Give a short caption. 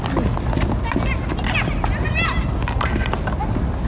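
Field hockey sticks striking balls on artificial turf: sharp, scattered clacks.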